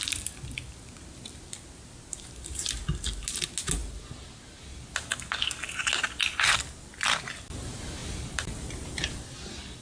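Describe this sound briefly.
Hands squishing and kneading clear slime, making irregular sticky crackles and clicks.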